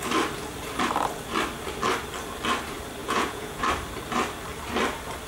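A person chewing a mouthful of thin, crunchy rice cracker with avocado: crisp crunches about twice a second.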